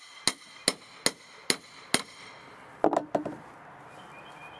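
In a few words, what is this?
hammer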